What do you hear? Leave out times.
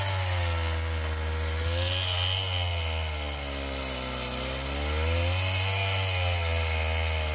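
Two-stroke chainsaw running and cutting through a log, its engine speed rising and falling over and over as the chain bites into the wood.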